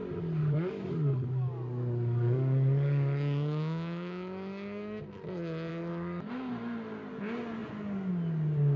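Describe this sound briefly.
Rally car engines run hard on a tarmac stage. The engine note climbs under acceleration, drops sharply at each gear change, and falls away on braking, over and over as the cars take the hairpins.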